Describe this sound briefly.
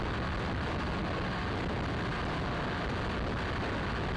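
Loud, steady rush of wind and road noise on a camera mounted low on a BMW F800ST motorcycle cruising at speed, with the bike's parallel-twin engine running steadily underneath.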